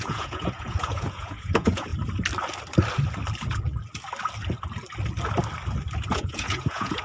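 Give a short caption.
Choppy sea water lapping and splashing against the hull of a small outrigger boat, with irregular small slaps and knocks.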